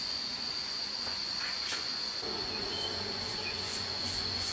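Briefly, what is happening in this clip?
Steady high-pitched insect trill, like crickets.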